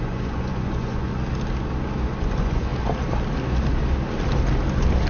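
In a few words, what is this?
car engine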